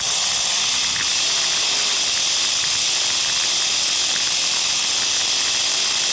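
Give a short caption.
Pulling tractor's engine at full throttle under load, so close to the microphone that the sound is overloaded and distorted.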